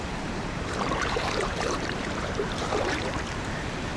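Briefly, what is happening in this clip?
Shallow water sloshing and small splashes as hands hold a channel catfish in the water to release it, over a steady wash of water noise.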